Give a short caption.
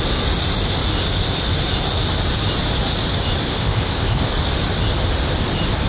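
Outdoor ambience: a steady hiss with low wind buffeting on the microphone, and a faint short chirp repeating at an even pace.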